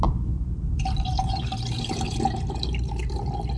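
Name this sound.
liquid pouring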